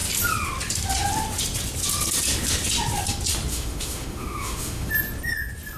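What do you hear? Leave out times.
West Highland white terrier puppies, five weeks old, scampering on a hardwood floor, their paws and claws making a quick run of clicks and scrabbles.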